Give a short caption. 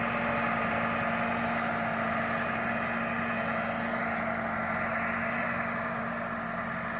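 Massey Ferguson 375 tractor's four-cylinder diesel engine running steadily under load as it pulls a land leveller over tilled soil.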